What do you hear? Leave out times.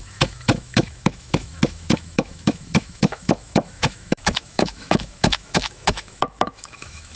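Wooden pestle pounding garlic and red chillies in a wooden mortar, grinding them into a paste. After a few scattered knocks.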